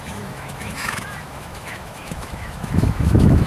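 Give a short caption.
Horse moving on sand arena footing.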